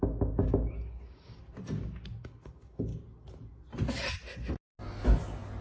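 Irregular knocks and taps of a hand on a window pane, in uneven clusters. After a short break come two low thumps over a steady hum.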